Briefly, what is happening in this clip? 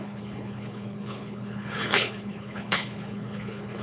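Close-up eating of a juicy melon slice.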